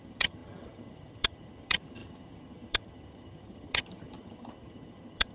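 Six sharp single clicks of a computer mouse, unevenly spaced about half a second to a second and a half apart, over a faint steady hiss.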